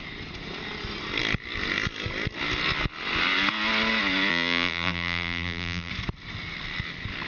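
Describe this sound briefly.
Motocross bike engine heard close up from on board, revving up and falling back again and again as the rider accelerates and shifts round the dirt track. Rough wind noise and frequent short knocks run through it.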